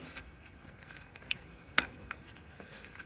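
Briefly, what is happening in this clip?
A night insect's steady, rapidly pulsed high trill.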